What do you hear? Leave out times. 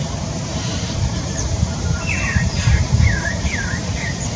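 Birds chirping.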